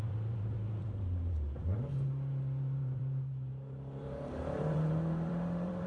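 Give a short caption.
Mazdaspeed3's turbocharged 2.3-litre four-cylinder making a dyno pull.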